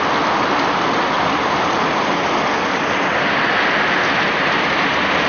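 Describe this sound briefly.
Heavy rain: a steady, even hiss.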